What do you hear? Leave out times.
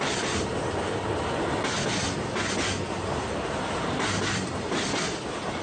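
Container freight train passing close by at speed: its wagon wheels clatter over rail joints in a repeated clickety-clack over a steady rolling rumble.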